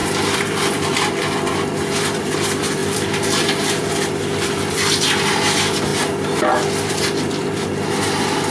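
Paper towel rustling and the membrane tearing as it is pulled off the back of a rack of pork spare ribs on a wooden chopping board, over a steady low hum. One short, louder sound stands out about two-thirds of the way in.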